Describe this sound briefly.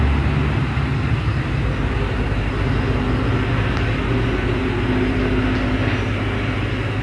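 A cat purring close to the microphone while nursing kittens.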